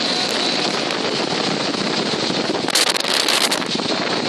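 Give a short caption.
Wind rushing over the microphone and road noise from a moving car, a steady rumbling hiss.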